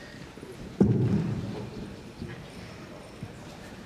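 A single sudden thump on a handheld microphone about a second in, as it is moved and handled, then a low muffled rumble that fades over about a second. Behind it is the quiet background noise of a theatre hall.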